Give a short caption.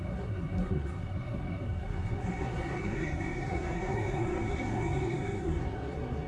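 Hamburg U-Bahn DT4 metro train running, heard from inside the carriage: a steady rumble of wheels on track.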